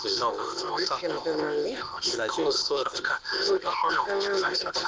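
Speech only: a voice reciting prayers in a radio broadcast.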